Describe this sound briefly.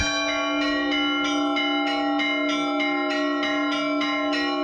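Russian Orthodox church bells rung by hand from ropes in the belfry.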